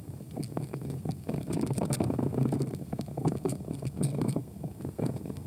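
Cabin noise of a 1999 Volkswagen Beetle driving slowly: a steady low rumble of engine and road, with frequent scratchy rattles and knocks close to the microphone.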